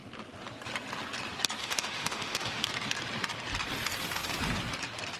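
Ice-level hockey arena sound: a steady wash of background noise with scattered sharp clicks and scrapes of sticks and skates on the ice, and a brief low rumble near the end.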